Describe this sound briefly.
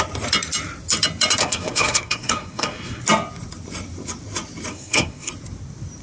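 Screwdriver undoing the screws of a Briggs & Stratton engine's choke assembly.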